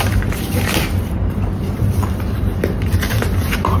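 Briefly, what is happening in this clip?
Handling noise from a paper certificate and a soft fabric carrying case: irregular rustles and a few light clicks and knocks as a handheld light meter is lifted out of the case.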